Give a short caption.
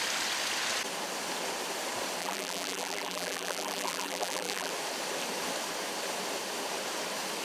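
Water from a broken underground water main rushing and gushing up through broken street asphalt and running along the roadway.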